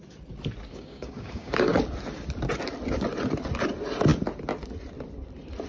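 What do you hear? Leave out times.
Crumpled brown packing paper and a cardboard shipping box rustling and crinkling as hands rummage through the box to pull items out.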